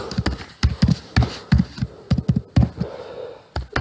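Typing on a computer keyboard: an uneven run of key clicks, some sharper than others, that stops shortly before the end.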